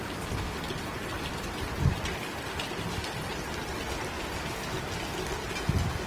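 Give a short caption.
Rain heard from inside a moving Intercity Notte train carriage.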